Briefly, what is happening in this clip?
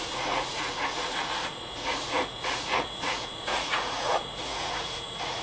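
Airbrush spraying primer in many short, irregular hissing bursts, over the steady running of its air compressor, which carries a thin high whine.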